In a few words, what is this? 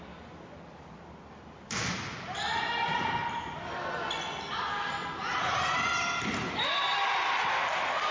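referee whistle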